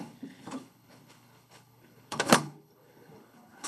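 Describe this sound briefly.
Footsteps and the knocks of a heavy door being pushed open and swinging shut.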